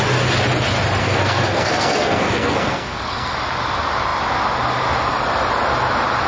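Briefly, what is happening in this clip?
Coal hopper wagons rolling past close by, a low rumble with wheel clatter.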